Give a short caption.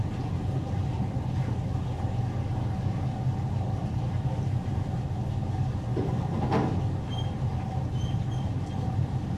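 Steady machinery drone.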